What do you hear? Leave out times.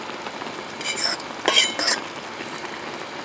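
Metal utensils clinking and tapping against metal cookware over a steady hiss.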